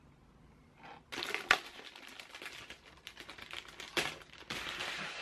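Plastic wrapping crinkling and rustling as scissors cut a plastic bag off foam packing, with sharp clicks and snips throughout; it starts about a second in.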